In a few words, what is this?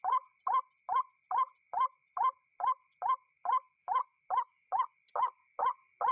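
bird call playback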